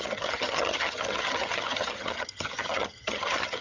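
A spoon stirring a liquid dressing in a plastic bowl, scraping and clicking quickly and continuously against the bowl, with two brief pauses in the second half.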